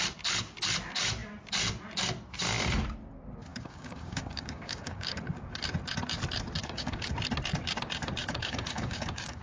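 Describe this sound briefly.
Ratcheting wrench clicking as a master cylinder's mounting nuts are turned on the brake booster studs.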